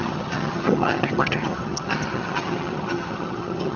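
A man's quiet prayer said under the breath, faint and whispered, with a few light clicks over a faint steady hum.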